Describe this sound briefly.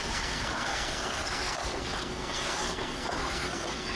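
Eighth-scale electric RC buggies racing on a dirt off-road track: a steady hiss of motors and tyres, with scattered short knocks.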